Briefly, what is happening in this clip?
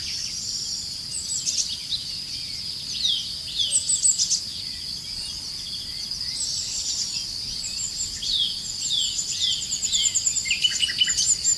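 Outdoor nature ambience: birds chirping and calling over a steady high-pitched drone.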